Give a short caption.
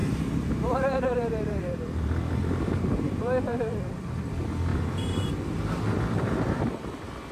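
Yamaha R15 single-cylinder sport bike engine pulling away from a standstill and accelerating.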